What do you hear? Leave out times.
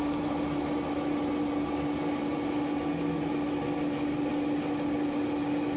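Motor-driven instant rice grinder running steadily under load, grinding rice into idli/dosa batter, with a constant hum over a steady grinding noise.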